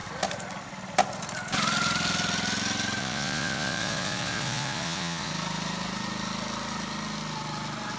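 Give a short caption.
A few sharp knocks.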